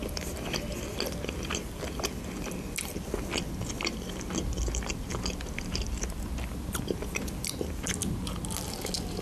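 Close-miked chewing of a homemade shawarma: soft wet mouth clicks and smacks scattered throughout, with a fresh bite into the wrap near the end.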